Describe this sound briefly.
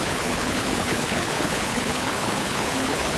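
Distant fireworks display: a steady rushing hiss with a few faint thumps from shells bursting far off, about four of them.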